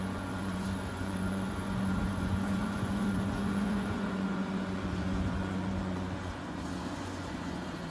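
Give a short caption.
Caterpillar D6R XL crawler dozer's diesel engine running steadily under load as its blade pushes a pile of wet soil.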